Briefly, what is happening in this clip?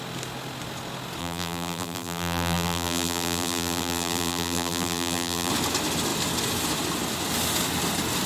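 Yanmar AW70GV rice combine harvester's diesel engine running steadily at low speed.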